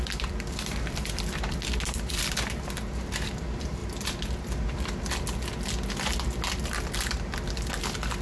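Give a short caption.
Thin plastic bag crinkling and crackling without a break as it is peeled off pistol magazines that sticky cosmoline has glued it to.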